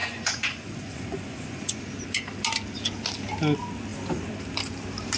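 Steel hand tools clinking and clicking against the top of a Cummins KT1150 diesel engine as a wrench and extension bar work the rocker-assembly bolts loose for a head gasket job. About ten scattered sharp clinks sound over a steady low hum.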